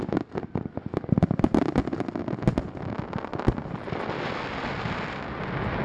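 Aerial fireworks shells bursting in a rapid barrage, many sharp bangs a second. About three and a half seconds in, the bangs stop and give way to a steady crackling hiss as masses of glittering stars burn out.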